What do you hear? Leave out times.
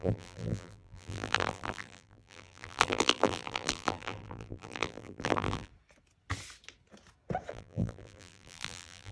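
Paper sticker sheet rustling and crinkling as it is bent, with stickers peeled off its backing and pressed onto a magazine page. The sound comes in irregular bursts with short pauses.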